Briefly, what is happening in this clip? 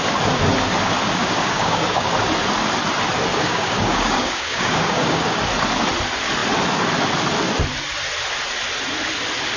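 Water gushing out from under a dam's sluice gate and rushing down a concrete spillway: a steady, loud rush of turbulent water.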